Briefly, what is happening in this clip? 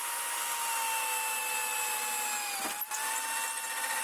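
Electric drill, held in a lever-fed drill press rig, drilling into a round steel pipe.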